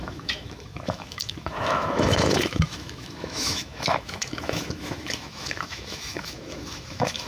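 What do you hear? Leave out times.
Noodles and soup slurped in several separate slurps, with metal spoons and forks clinking and scraping against bowls between them.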